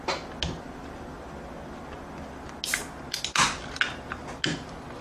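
An aluminium can of La Croix sparkling water being handled and opened: a couple of clicks, then a short hiss about two and a half seconds in as the tab is cracked, followed by several more clicks and knocks.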